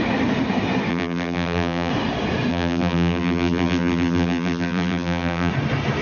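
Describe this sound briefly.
A Mercitalia Rail E652 electric locomotive passes, hauling a container freight train.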